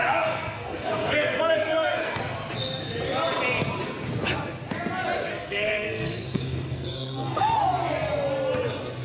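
Volleyball rally in a gym: a few sharp slaps of the ball against hands, with players' voices and calls echoing in the hall throughout. One long falling call comes near the end.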